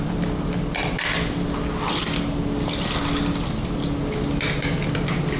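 Lemon halves pressed in a hand-held lemon squeezer: faint squeezing sounds and a few short clicks, the loudest a little under one and a half seconds in.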